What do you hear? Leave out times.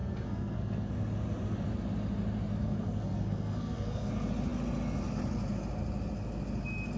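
Case CX130C excavator's 3-litre Isuzu turbo-diesel running steadily while the machine tracks and works its boom.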